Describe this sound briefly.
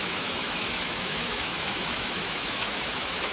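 Steady rush of a waterfall.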